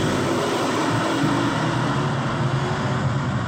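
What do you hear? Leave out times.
A field of dirt late model race cars at racing speed just after the green flag, their V8 engines running together in one loud, continuous blend as the pack circles the track.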